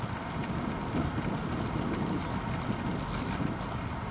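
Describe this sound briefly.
Wind buffeting the microphone of a handlebar-mounted GoPro Hero 2 on a moving bicycle, mixed with a steady low rumble from the tyres rolling over paving stones.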